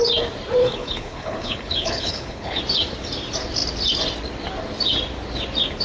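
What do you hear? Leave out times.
Birds chirping in quick, short high notes.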